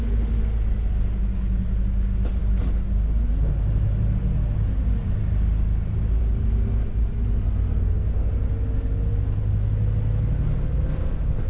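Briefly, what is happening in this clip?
Enviro400 MMC double-decker bus on the move, heard from the upper deck: a constant deep rumble with an engine and drivetrain whine that rises and falls in pitch several times as the bus is driven hard. A few short knocks come through the body.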